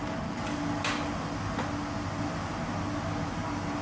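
Room tone in a quiet underground room: a steady low hum, with one short click about a second in and a fainter tick a little later.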